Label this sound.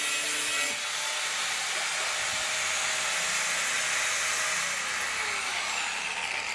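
angle grinder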